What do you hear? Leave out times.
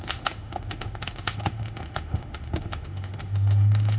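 Wood fire crackling in the firebox of a brick wood-burning cook stove: a dense, irregular run of small pops from the burning boards over a low steady rumble.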